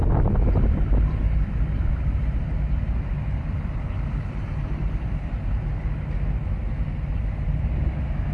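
Steady low rumble of a container port, with a louder rushing burst in the first second or so.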